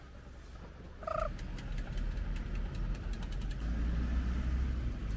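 A motor vehicle's engine running close by, a low rumble that starts about a second in and grows louder near the end. A brief pitched tone sounds just as the rumble begins.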